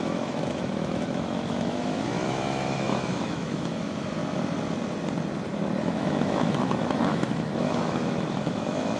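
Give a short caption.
Several motocross bike engines idling and revving, their overlapping pitches rising and falling.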